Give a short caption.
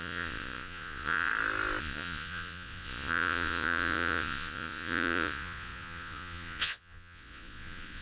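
A 2014 KTM 250 EXC-F's single-cylinder four-stroke engine revving up and down as the bike is ridden hard over rough ground. Knocks and clatter come from the bike bouncing over bumps.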